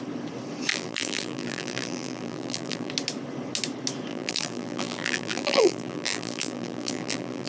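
Scattered light clicks and taps of metallic oil pastel sticks being handled in their plastic tray and worked onto paper, with a short falling squeak about five and a half seconds in.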